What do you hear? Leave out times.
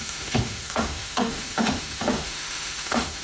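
Shrimp fried rice sizzling in a non-stick frying pan while a wooden spatula stirs it, with a steady frying hiss.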